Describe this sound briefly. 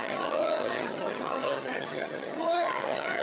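Several people talking over one another with no clear words: the chatter of a crowd and performers in a hall.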